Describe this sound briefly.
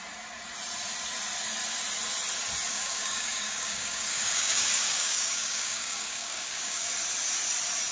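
LNER A4 Pacific 60007 Sir Nigel Gresley hissing steam from its cylinder drain cocks as it pulls away.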